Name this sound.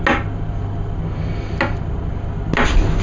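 knife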